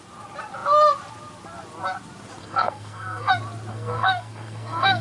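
A large flock of geese honking, many short calls overlapping continuously. A sharp click near the end.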